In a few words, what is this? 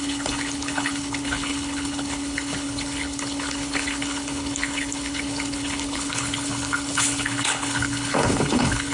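deep frying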